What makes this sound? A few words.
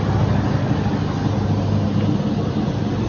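engine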